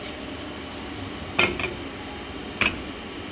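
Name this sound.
sheet metal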